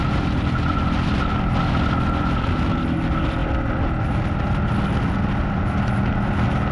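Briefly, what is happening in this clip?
Ducati Panigale 899's Superquadro L-twin engine running steadily under way.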